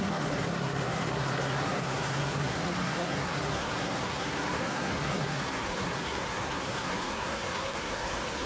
Shimen Rd., Tucheng Dist., New Taipei City - Stream
Stream, Traffic Sound, Water sound
Zoom H4n XY+Rode NT4